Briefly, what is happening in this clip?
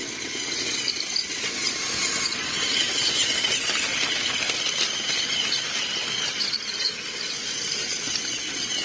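Motorised toy train running along its track, its wheels and gears rattling steadily, with a high squeal that rises and fades several times.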